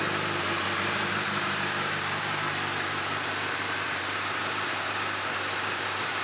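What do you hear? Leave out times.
Suzuki GSX-R1000 inline-four with a Yoshimura exhaust starting up and running at a raised idle.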